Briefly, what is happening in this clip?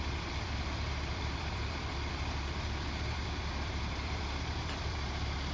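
Intercity coach's diesel engine idling steadily: an even, deep hum that does not change.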